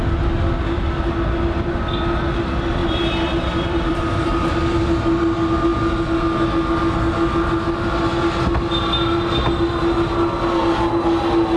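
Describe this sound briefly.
Electric tram on the Ramleh line running with a steady whine over a rumble.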